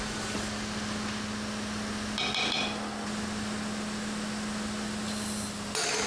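Cotton candy machine running with a steady hum, with two brief bursts of metallic clinking, about two seconds in and again near the end.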